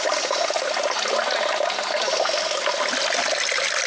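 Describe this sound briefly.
Spring water running out of a pipe spout and splashing onto the ground.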